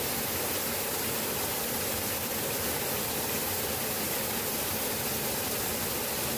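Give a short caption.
Steady rushing of a small waterfall pouring into a pool.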